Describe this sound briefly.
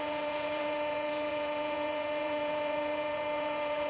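Semi-automatic pet pack baler's electric motor running with a steady hum.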